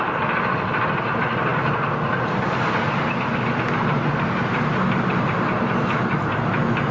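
A gravel carrier's diesel engine runs steadily under load while the ship manoeuvres to berth. It is a low drone with a light, rapid clatter on top, and it grows a little louder about halfway through.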